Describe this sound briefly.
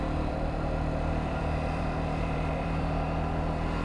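Jawa motorcycle's single-cylinder engine running while being ridden.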